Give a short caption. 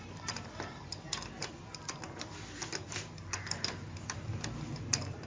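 Irregular metallic clicks and clinks of hand tools and bolts as a T-wrench works on a motorcycle's carburetor mounting.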